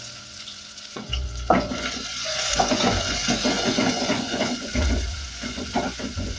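Sliced red onions sizzling in hot cooking oil in an aluminium pot, with a spoon scraping against the pot as they are stirred. The stirring starts about one and a half seconds in and goes on in quick strokes.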